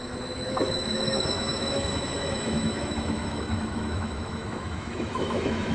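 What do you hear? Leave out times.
Double-deck Intercity train passing at close range and rolling away around a curve: a continuous rumble of wheels on rail with a steady high-pitched whine over it.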